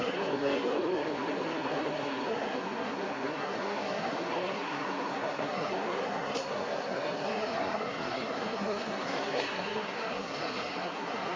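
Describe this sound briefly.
Steady din of heavy machinery and traffic at a building site, with metallic squeals now and then.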